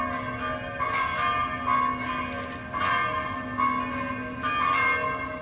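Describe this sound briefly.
Several church bells ringing together in a continuous peal of overlapping strikes, with the deep hum of a large bell swelling and fading at a slow, even pace.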